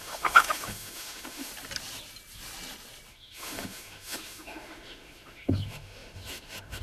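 Domestic fowl calling: one short call about half a second in, then a few fainter ones, over the faint rustle of straw being pushed into a nest box by hand.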